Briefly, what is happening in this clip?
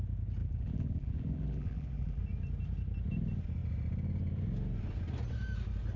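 Polaris side-by-side UTV engine running steady and low while the chassis clatters and knocks over rough ground, with squeaks from the suspension. The squeaking comes from shock bushings worn out after 7,000 miles that need replacing.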